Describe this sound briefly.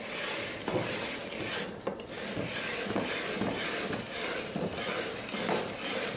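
Vertical hand-turned plastic spiralizer cutting a zucchini into spaghetti strands.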